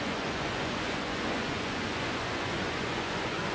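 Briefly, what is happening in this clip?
Steady rushing of High Force waterfall, the River Tees pouring over a rock cliff into its plunge pool.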